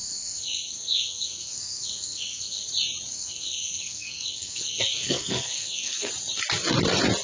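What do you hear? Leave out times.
Steady chorus of forest insects with many short pulsed chirps, broken a few times by brief flurries of wing flapping and scuffling in dry leaves from a red junglefowl rooster.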